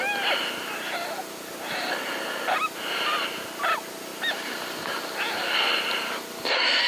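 Short arched animal calls, honk- or yip-like, come singly and in short runs. About two-thirds of the way in there is one loud sudden burst, and a quick run of the same calls follows it.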